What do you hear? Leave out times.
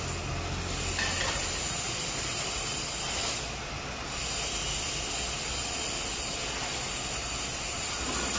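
Stick (shielded metal arc) welding on a vertical joint: a steady hiss from the arc.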